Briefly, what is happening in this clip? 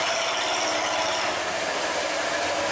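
Wooden cargo boat's engine running hard and steady as it pushes against a strong current through a sluice gate, with water churning and rushing along the hull.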